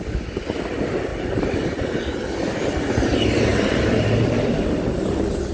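Footsteps crunching through fresh snow, with the low rumble of a vehicle engine that swells and fades about halfway through.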